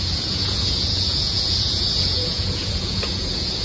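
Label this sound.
insects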